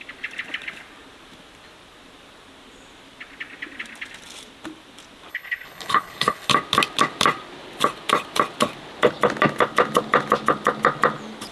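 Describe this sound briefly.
A cleaver chopping fresh parsley on a thick wooden chopping board.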